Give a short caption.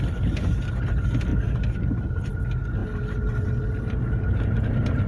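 Car driving slowly over a rough, potholed dirt road, heard from inside the cabin: a steady low rumble of engine and tyres with a faint high whine, and small knocks and rattles from the bumps.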